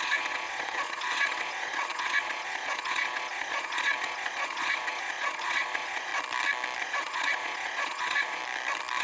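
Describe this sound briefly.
A NEJE laser engraver buzzing and whirring steadily as its stepper motors drive the laser back and forth, burning an image into wood.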